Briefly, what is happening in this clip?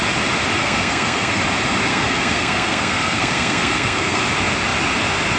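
Glacial lake outburst flood: muddy water and debris rushing past in a steady, unbroken rushing noise.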